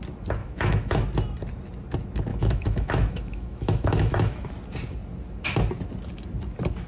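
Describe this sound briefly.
Wooden spoon mashing boiled potatoes in a metal pot: irregular soft thunks and knocks against the pot, coming in clusters.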